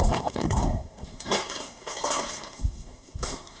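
Recumbent trike drivetrain clicking and rattling as the chain is shifted toward the large chainring and largest rear cog: a quick run of sharp clicks in the first second, then scattered single clicks.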